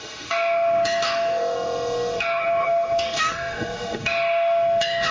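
Hanging metal bells struck again and again, about eight strokes in irregular groups starting about half a second in. Each note rings on, and a low two-note hum carries between the strikes.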